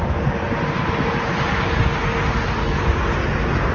Sound effects > Vehicles
Sun Dec 21 2025 (26)
car, highway, road